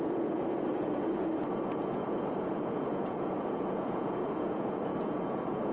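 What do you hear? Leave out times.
Steady in-flight cabin drone of a Boeing E-3 Sentry: engine and airflow noise fill the mission cabin.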